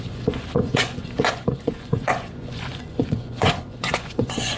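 A utensil stirring a thick mashed potato and mushroom filling in a stainless steel mixing bowl, knocking and scraping against the metal in irregular strokes, with a couple of louder knocks in the middle.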